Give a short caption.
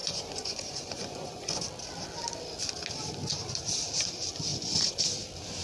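Sheet of coloured printer paper rustling and crinkling as it is folded and creased by hand into an origami flapping bird, with scattered sharp snaps of the paper.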